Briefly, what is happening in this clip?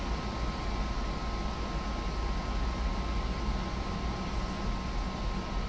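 Steady drone of a car ferry under way, heard on its open deck: a low engine rumble under a fan-like rush of machinery noise.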